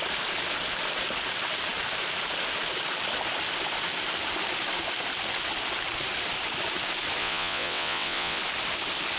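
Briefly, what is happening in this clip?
Small waterfall splashing steadily onto mossy rocks.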